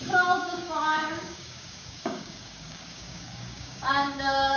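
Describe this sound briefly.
Tomato and scrambled egg frying in a pan, a steady sizzle.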